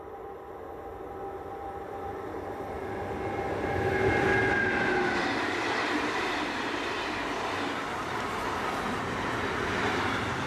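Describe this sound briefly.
Electric locomotive hauling a container freight train, approaching and passing close by at speed.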